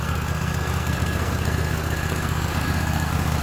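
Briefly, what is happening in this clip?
Wood-Mizer LT15GO sawmill's Kohler engine idling.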